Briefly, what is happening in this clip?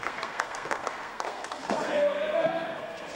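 A basketball bouncing on an indoor court floor in a series of sharp knocks as it is dribbled.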